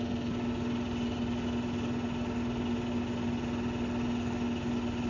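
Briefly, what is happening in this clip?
16mm film projector running steadily, a constant mechanical drone with a low hum and hiss.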